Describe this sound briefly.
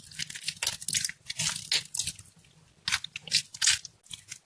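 Water-soaked soap bars being squeezed and crumbled by hand in a bowl of water, making irregular crisp crunching crackles.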